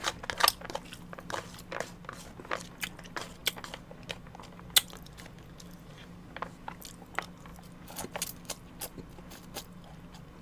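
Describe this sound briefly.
Close-miked eating of spaghetti from a plastic takeout container: irregular sharp clicks and scrapes of a plastic fork against the container, with chewing.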